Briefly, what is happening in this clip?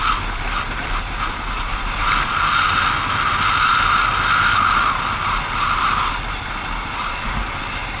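Kawasaki KLR single-cylinder dual-sport motorcycle running as it rides a rough dirt road, swelling and easing in waves, with wind on the helmet-mounted microphone.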